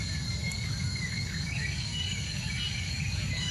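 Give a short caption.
Wild birds calling outdoors.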